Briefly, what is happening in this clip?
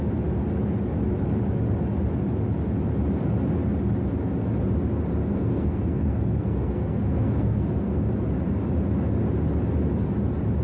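BMC Belde 220-CB bus's Cummins C220-20 straight-six diesel running steadily.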